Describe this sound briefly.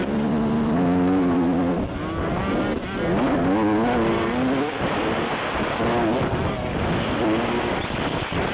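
125cc two-stroke motocross engines, the rider's own Suzuki RM125 heard from the helmet with a Honda CR125 just ahead, revving up and dropping back again and again as they ride the track.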